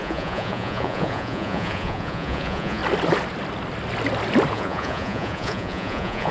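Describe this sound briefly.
River water rushing and splashing around a moving kayak, with frequent irregular small splashes.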